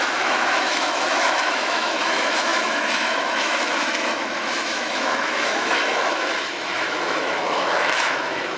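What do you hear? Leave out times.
AV-8B Harrier II's Rolls-Royce Pegasus vectored-thrust jet engine in display flight.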